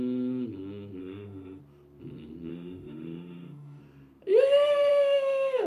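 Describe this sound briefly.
A man singing slow, wordless held notes.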